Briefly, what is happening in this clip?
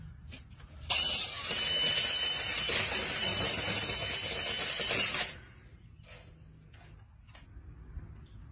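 Cordless drill spinning a rotary brush rod inside a lint-clogged dryer vent: a steady rushing whine with a thin high tone.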